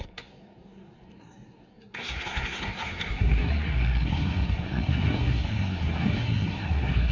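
Kawasaki Versys-X 250's parallel-twin engine starting about two seconds in after two short clicks, then running with its speed rising and falling a little before settling; the seller calls the engine very smooth.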